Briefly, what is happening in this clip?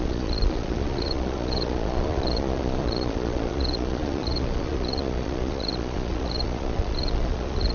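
Outdoor field ambience: a steady low rushing noise.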